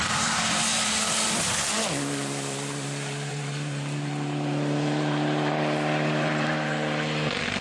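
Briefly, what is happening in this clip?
Mitsubishi Lancer Evolution rally car's turbocharged four-cylinder engine at full throttle as the car slides past on gravel.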